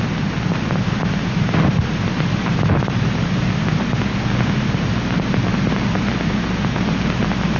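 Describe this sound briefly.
Steady low hum and hiss of an old film soundtrack, with a few scattered sharp clicks.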